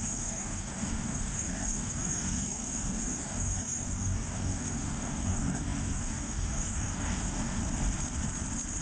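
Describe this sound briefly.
Rescue helicopter running on the ground: a steady rushing noise with a low rumble and a constant high-pitched whine.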